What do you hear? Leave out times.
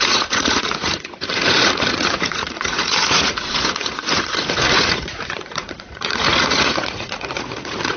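Brown paper courier bag being crumpled and torn open by hand, in irregular bursts of rustling and tearing.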